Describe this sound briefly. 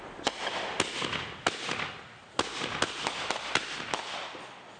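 Fireworks going off.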